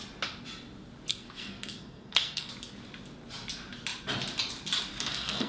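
Metal baking pan going onto an oven rack and the rack being pushed in: scattered light metal clicks and scrapes, busier near the end.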